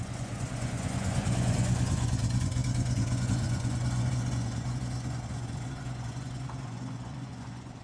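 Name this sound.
car engine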